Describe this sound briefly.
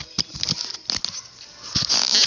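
Close rustling and crackling with scattered sharp clicks, like fur or bedding rubbing against the microphone.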